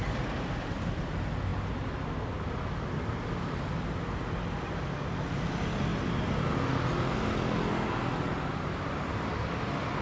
Railway level crossing, Traffic Sound, Train traveling through
Zoom H2n MS+XY